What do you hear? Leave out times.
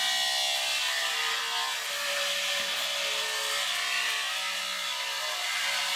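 Corded electric beard trimmer switching on suddenly and buzzing steadily as it cuts through a full beard.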